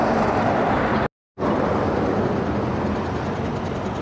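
Steady noise of highway traffic going past, with a brief gap of total silence a little over a second in.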